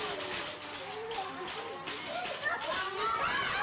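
A group of young children chattering and calling out at play, several high voices overlapping, growing busier toward the end.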